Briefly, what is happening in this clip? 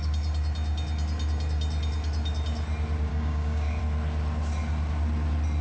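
CSX GP60 diesel locomotive's Nathan K5LA chime air horn sounding a series of blasts as the train approaches.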